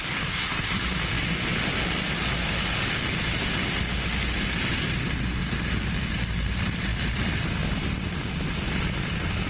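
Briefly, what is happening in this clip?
Stearman biplane's radial engine and propeller running steadily in flight, mixed with heavy wind rush on a camera mounted outside on the wing.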